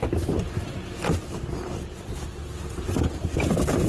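Metal engine parts clicking and knocking as they are handled, with one sharp knock about a second in and a cluster of clicks near the end, over a low steady rumble.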